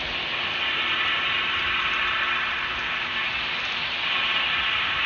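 Steady droning rumble with a dense layered hum, swelling slightly about four and a half seconds in.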